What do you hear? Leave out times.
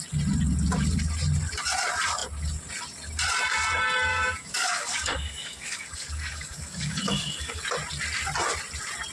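Flat metal spatula stirring a thick, simmering potato-and-carrot curry in an iron kadhai: wet sloshing and squelching of the gravy, with scattered clinks and scrapes of the spatula against the pan.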